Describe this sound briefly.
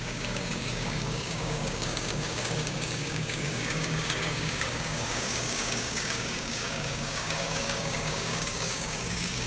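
N scale model tram running on its track: a steady electric-motor hum with a scatter of small wheel-on-rail clicks.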